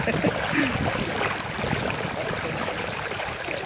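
Steady rushing outdoor background noise, with a few short voice-like sounds and clicks in the first second.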